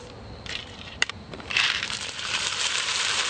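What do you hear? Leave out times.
Dry grain poured from a plastic bucket into a metal pot of birdseed: a rushing, pattering hiss of the grains landing.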